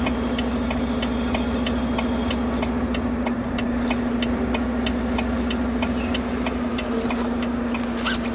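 Inside a semi-truck's cab: the engine runs at idle with a steady drone while something ticks in a quick, even rhythm, like a flasher relay.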